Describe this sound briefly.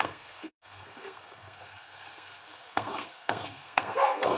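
Spatula stirring and scraping a thick onion, ginger, garlic and chilli paste frying in oil in a pan, with a steady low sizzle.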